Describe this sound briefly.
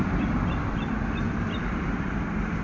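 Steady low rumble of road traffic.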